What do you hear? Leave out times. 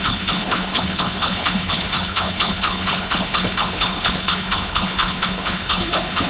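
Corn puff extruder running.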